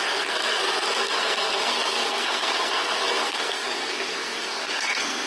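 Homemade mousetrap boat's paddle wheel spinning freely in the air as the released mousetrap arm pulls the string off its axle via a pulley: a steady mechanical whirr that slowly dies away as the wheel winds down.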